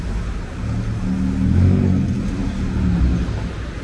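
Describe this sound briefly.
Street traffic: cars driving past one after another, the sound of engines and tyres swelling as each goes by.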